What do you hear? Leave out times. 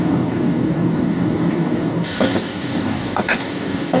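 A pot of stew simmering on a gas burner, with a steady bubbling hiss.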